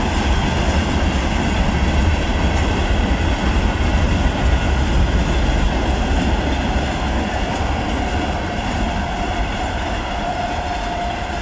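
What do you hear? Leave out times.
Freight train of tank cars and flatcars rolling past at steady speed.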